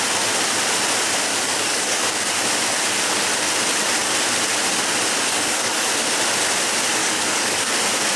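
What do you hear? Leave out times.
Waterfall rushing steadily: an even, unbroken wash of falling water with no change in level.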